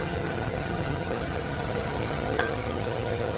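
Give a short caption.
Servo-driven CNC press brake running with a steady tonal hum and whine, with a few short sharp clicks of the sheet metal against the tooling and back gauge as it is bent.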